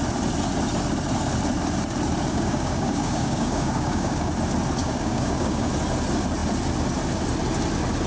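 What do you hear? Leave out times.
John Deere 5310 tractor's three-cylinder diesel engine running steadily under load, driving a tractor-driven Standard TSC 513 combine harvester as it cuts and threshes paddy: a loud, continuous mechanical din.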